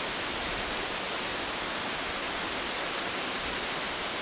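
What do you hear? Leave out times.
Steady, even rush of a strong waterfall pouring down a rock face into its plunge pool.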